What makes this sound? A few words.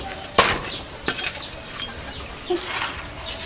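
cleaver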